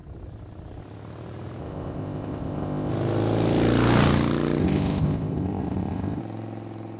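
A motorcycle passing by on the road, its engine growing louder to a peak about four seconds in and then fading away.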